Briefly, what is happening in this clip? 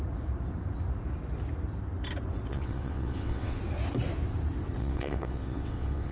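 A few sharp clicks and knocks from hands working the latches and clamp of a Hurricane fibre cable blowing machine.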